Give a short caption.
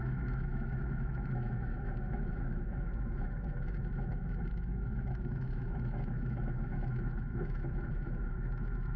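The 2019 Can-Am Maverick Trail 800's Rotax V-twin engine running at a steady, even pace while driving, with no big revs or drops.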